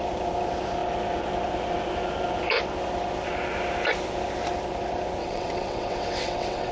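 A vehicle engine idling with a steady hum, heard from inside the cab. Two short sharp sounds break in about two and a half and three and a half seconds in.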